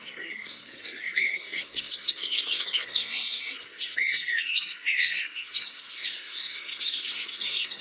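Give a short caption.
Several songbirds singing together, a dense chorus of rapid trills and chirps over a faint low hiss.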